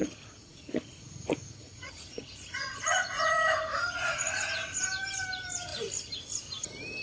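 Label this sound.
rooster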